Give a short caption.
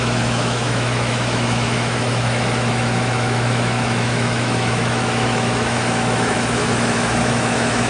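Rayman RB800 commercial tray and utensil washer running its wash cycle, freshly restarted after the door was closed: a steady low hum from its pump and motor under an even rush of water spraying from the rotating wash arms inside the shut cabinet.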